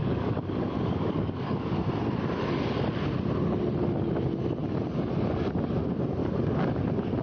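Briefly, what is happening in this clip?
Steady road and traffic noise with wind on the microphone.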